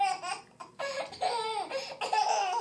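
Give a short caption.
Baby laughing and giggling in repeated high-pitched bursts, with short breaks between fits.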